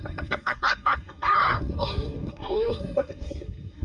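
An animal calling: a fast string of short clucking notes, then two longer calls that rise and fall in pitch.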